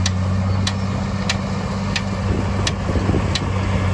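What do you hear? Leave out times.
Heavy earthmoving machinery at work: a large diesel engine running steadily with a deep hum, over many short sharp clicks and clanks.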